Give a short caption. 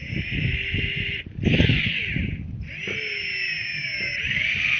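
DeWalt cordless drill boring a hole through a camper roof. It runs in about five bursts with short pauses, its motor whine sliding up and down in pitch over the grinding of the bit.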